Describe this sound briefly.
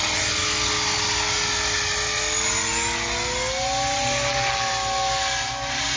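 E-flite Blade 300 CFX electric RC helicopter spooling up.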